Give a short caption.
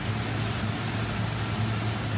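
Steady rush of whitewater from a mountain stream cascading over rock.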